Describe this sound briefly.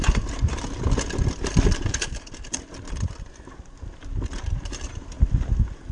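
A Giant Talon 3 29er hardtail mountain bike riding over a dirt forest trail, heard from a camera on the bike: tyres rumbling over the ground and the bike rattling and knocking over bumps and roots.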